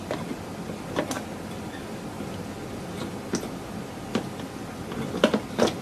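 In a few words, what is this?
plastic mould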